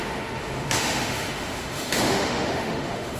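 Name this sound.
badminton racket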